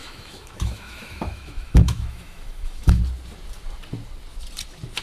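Scattered thumps and knocks of people moving about a wooden dais, with chairs shifting and footsteps in a small hall. The loudest bumps come about one and a half and two and a half seconds in, with another near the end.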